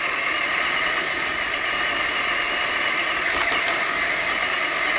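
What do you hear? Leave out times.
RC monster truck's motor and drivetrain whining steadily as it drives over a dirt road, heard from a camera mounted on the truck, with tyre and road noise underneath.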